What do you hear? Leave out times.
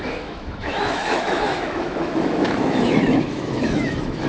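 Traxxas X-Maxx RC monster truck running on pavement, its brushless electric motor whining over tyre noise.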